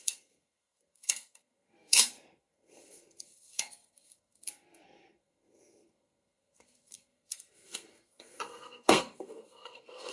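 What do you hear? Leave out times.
Handling sounds of double-sided tape being applied to a metal tin: scattered sharp clicks and taps.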